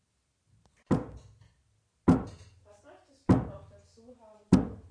Recorded during inhouse construction work with H2N, no editing.